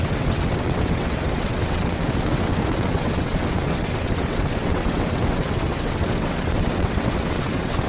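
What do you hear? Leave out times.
A fire truck on an emergency response: a loud, steady rushing of wind and road noise, with a steady high whine for most of the first two-thirds.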